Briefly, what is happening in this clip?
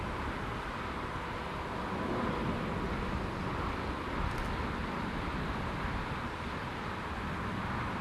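The twin CFM56 turbofan engines of a Boeing 737-500 at take-off power as the jet climbs away, a steady deep rumble with a faint steady tone.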